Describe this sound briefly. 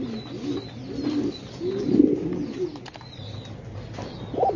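Many domestic fancy pigeons cooing, low overlapping coos repeating throughout over a steady low hum.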